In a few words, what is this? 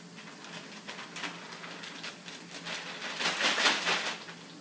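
plastic sheet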